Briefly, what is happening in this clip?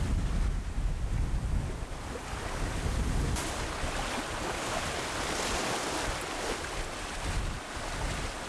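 Sounds aboard a small sailboat under way at sea.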